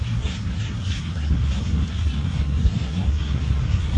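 Outdoor ambience: faint birds chirping in short repeated calls over a steady low rumble.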